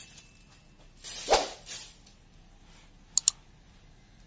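Thin plastic bag crinkling and rustling as ground pork is shaken out of it into a glass dish. The rustle is loudest about one and a half seconds in, and two quick light clicks follow a little after three seconds.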